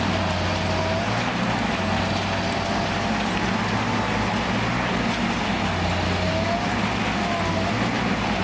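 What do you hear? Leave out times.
Heavy diesel machinery running.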